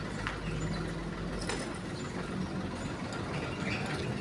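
Hino truck's diesel engine idling steadily, with a couple of sharp metal clicks from the cargo box's side-panel latches being worked.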